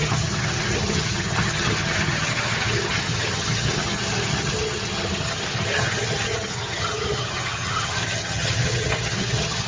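Masala-coated seer fish (vanjaram) steaks sizzling steadily as they shallow-fry in hot oil in a pan, turned over with a spatula.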